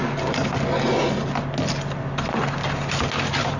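Paper takeout boxes and a plastic tub being handled and set down on a table: scattered light knocks and rustles, a few at a time.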